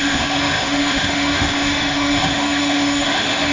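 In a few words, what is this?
hand mixer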